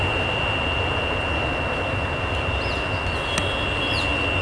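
Steady rushing noise of commuter train coaches rolling away over the level crossing, under a constant high-pitched tone. A single click about three and a half seconds in, and two short chirps near the end.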